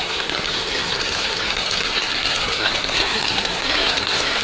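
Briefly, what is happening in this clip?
Steady rain falling, with many small sharp ticks of drops striking close by.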